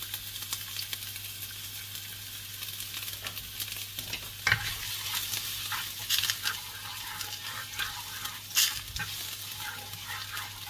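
Minced garlic hitting hot oil in a non-stick frying pan and sizzling at once, while a wooden spatula stirs and scrapes it around the pan, with a few sharper taps of the spatula along the way.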